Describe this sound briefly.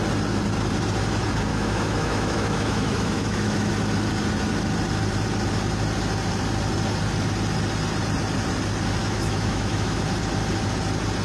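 Heavy diesel engines of long-reach excavators running steadily: a low, even drone that holds one pitch throughout.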